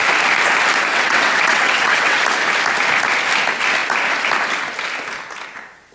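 An audience applauding: dense clapping that dies away about five seconds in.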